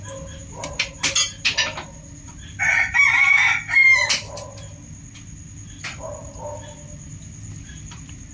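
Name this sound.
rooster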